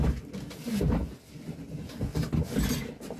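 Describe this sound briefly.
Cardboard shipping box being picked up and handled.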